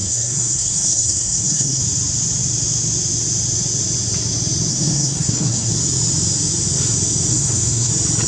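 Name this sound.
traffic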